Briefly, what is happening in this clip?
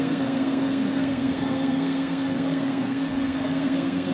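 Garlic sorting machine running with a steady hum that holds one low tone.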